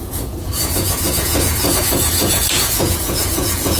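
Steel plane iron rubbed back and forth flat on a fine sharpening stone, a steady scraping as the back of the blade is polished flat. A brief sharp click about two-thirds of the way through.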